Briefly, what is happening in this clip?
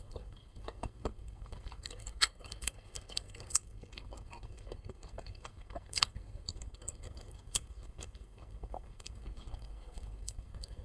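Close-up chewing and wet mouth clicks of a person eating spicy instant noodle soup and chewy tapioca-flour meatballs (bakso aci).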